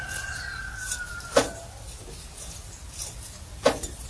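Two short, sharp clicks about two seconds apart as hand-fitted bolts and tools meet the power steering pump bracket, in an otherwise near-quiet engine bay. A faint thin tone fades out in the first second and a half.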